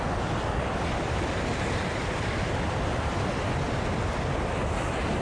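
Ocean surf washing and breaking onto a sandy beach in a steady rush, with wind buffeting the microphone.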